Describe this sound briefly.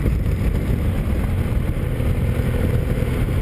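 Motorcycle on the move on a wet road.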